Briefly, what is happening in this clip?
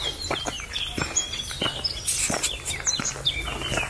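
Footsteps on a gravel path at an even walking pace, with small birds chirping throughout.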